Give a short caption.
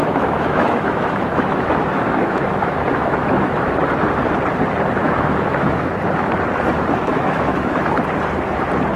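Small boat's motor running steadily under way, with water rushing along the hull.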